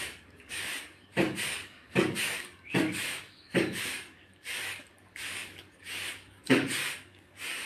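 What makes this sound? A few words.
food mashing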